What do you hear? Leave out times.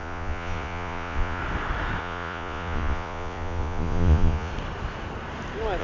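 Wind buffeting a camcorder microphone in irregular gusts, over a steady outdoor hiss.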